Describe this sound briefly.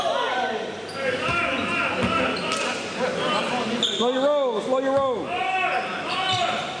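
Basketball bouncing on a hardwood gym floor in repeated sharp knocks, amid players' indistinct voices and shouts in a large gym.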